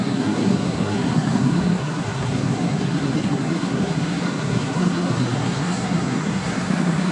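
Steady low rumbling background noise with no distinct events, of the kind PANN files as vehicle or traffic noise.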